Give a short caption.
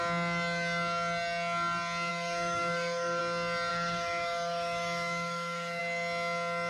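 ACA Allertor 125 rotating two-horn civil-defense siren sounding a steady tone at full pitch during a test. The loudness swells and dips gently as the horns turn.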